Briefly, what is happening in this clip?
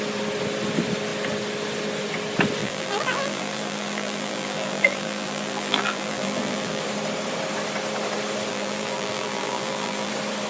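A steady low hum with about a dozen scattered sharp knocks and clicks.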